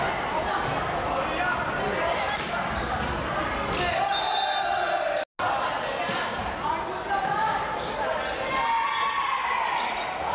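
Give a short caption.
Volleyball rally in a sports hall: sharp knocks of the ball struck by hands and hitting the floor, with players shouting over a steady hall din.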